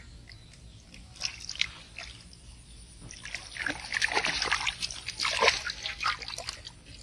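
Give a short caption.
Shallow muddy water splashing and sloshing in bursts as hands grab at a carp in it.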